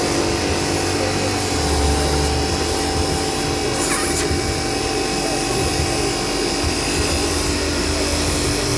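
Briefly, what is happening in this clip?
Airbrush air compressor running with a steady hum, under the hiss of the airbrush spraying paint onto a T-shirt.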